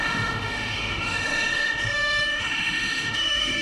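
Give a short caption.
German two-tone fire service sirens (Martinshorn) alternating between two pitches as emergency vehicles pass.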